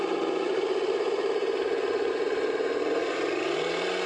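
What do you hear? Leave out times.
Simulated engine sound from a SENSE Innovations ESS-One+ sound module in an Axial SCX10 RC crawler, played through the module's speaker.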